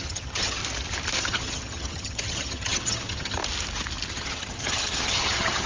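Leaves rustling and crinkling as young shoots are picked by hand from a bush, with scattered sharp snaps of stems breaking off. The rustling grows denser about four and a half seconds in.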